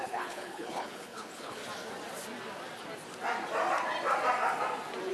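Dogs barking amid steady crowd chatter in a large hall, louder for a second or so in the middle.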